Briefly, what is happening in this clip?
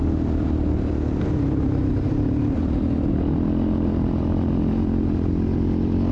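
Yamaha Raptor 700 ATV's single-cylinder four-stroke engine running under way at a fairly steady speed.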